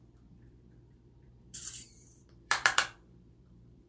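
A makeup brush swished briefly in a pressed bronzer compact, then a quick run of sharp taps of the brush against the compact, knocking off excess powder.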